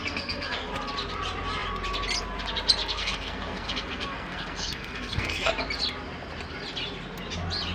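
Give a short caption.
Aviary birds chirping and twittering, a busy overlapping mix of short high calls.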